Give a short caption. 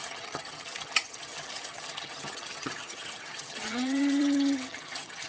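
Chicken and vegetables in sauce sizzling and bubbling in a frying pan as a wooden spatula stirs them, with a few light knocks of the spatula against the pan.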